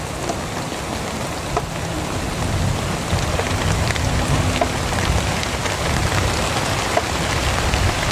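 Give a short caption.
Heavy rain falling steadily.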